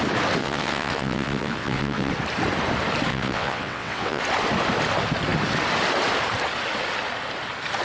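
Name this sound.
lake waves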